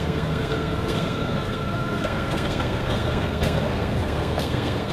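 Steady low rumble of ventilation and equipment in a power plant control room, with a constant high whine and a few faint ticks.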